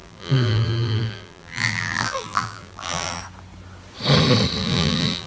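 A man pretending to snore: two long snores, the first a steady buzzing drone about half a second in, the second rougher and noisier near the end.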